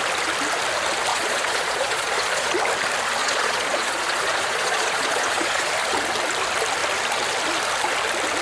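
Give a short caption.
Small river running over rocks: a steady rush of flowing water with fine trickling and gurgling detail.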